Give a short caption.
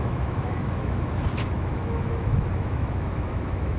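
Steady rumble of city street traffic, with a few faint clicks.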